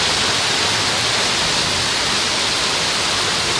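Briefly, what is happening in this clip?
Heavy rain pouring onto a wet street, a dense steady hiss of drops hitting the water on the road.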